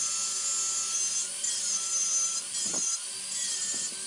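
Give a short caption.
Handheld angle grinder grinding the steel jaw of a pipe wrench, throwing sparks. Its motor whine dips and recovers again and again as the disc is pressed against the metal, over a steady high hiss.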